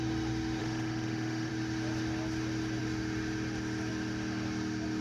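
A car's engine held at steady high revs in a burnout, its rear tyres spinning and smoking on the pavement. The engine note stays at one pitch throughout.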